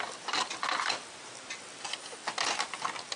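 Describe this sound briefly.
Plastic LEGO bricks clicking and knocking as a section of a large LEGO ship model is pulled off its studs and handled, in three clusters of short sharp clicks.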